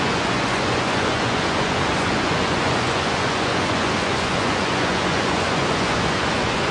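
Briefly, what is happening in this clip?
Steady, even outdoor rushing noise, unbroken and without distinct events.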